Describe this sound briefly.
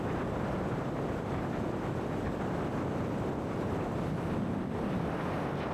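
Loud, steady rushing noise of wind buffeting the microphone.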